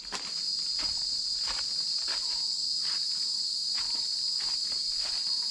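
Cicadas singing in a steady, high-pitched chorus, with the footsteps of someone walking through it at about one and a half steps a second.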